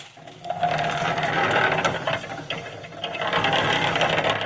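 Concrete mixer running, its drum turning and emptying wet concrete into a wheelbarrow, with a steady clattering rattle.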